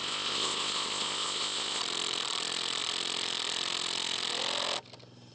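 Cordless impact driver hammering a hex-head stainless Titen concrete screw anchor through a wooden ledger into pre-drilled concrete, running it down until snug; it runs steadily and stops abruptly about four and a half seconds in.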